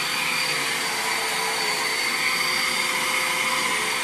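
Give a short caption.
Upright vacuum cleaner running steadily on carpet.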